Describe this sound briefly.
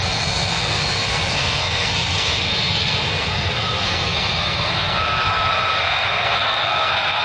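Lockheed Martin F-35A Lightning II jet fighters taxiing, their single Pratt & Whitney F135 turbofan engines at taxi power.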